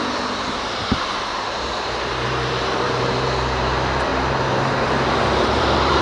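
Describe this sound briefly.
A steady low engine drone of the Airbus A330F jet engines, likely as it taxis, coming and going in two long stretches. It sits under a constant rushing noise of storm wind and rain.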